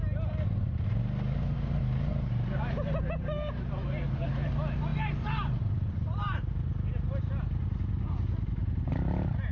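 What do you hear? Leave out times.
An off-road vehicle engine runs steadily at low revs.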